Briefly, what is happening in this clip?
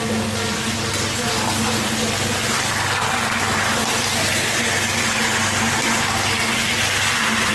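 Raw mutton pieces sizzling in hot oil with onions and whole spices in a kadhai.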